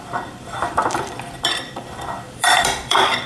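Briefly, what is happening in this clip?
Metal serving spoon scraping and clinking against a glass mixing bowl as oil-coated yellow squash pieces are tossed.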